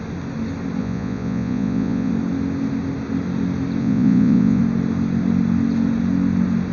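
A motor engine hums steadily, swelling to its loudest about halfway through and easing off again, over a thin steady high whine.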